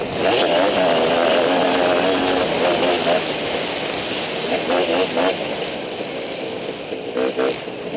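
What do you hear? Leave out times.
Motocross dirt bike engine revving hard on the track, heard close from a helmet-mounted camera. It comes in repeated surges, the pitch climbing and dropping as the rider works the throttle and gears, and eases off briefly between them.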